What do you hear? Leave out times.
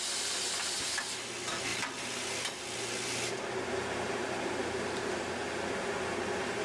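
Sigma automatic feed drilling machine running a programmed cycle on a wooden strip: many sharp clacks from its pneumatic clamping and feed, several bursts of air hiss, and a steady motor hum as it drills the holes.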